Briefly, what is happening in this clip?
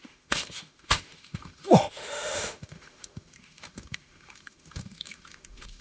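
Hands scooping and splashing in a shallow muddy puddle around a large trapped fish.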